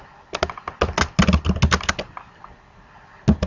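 Typing on a computer keyboard: a quick run of keystrokes, a pause of about a second, then a few more keystrokes near the end.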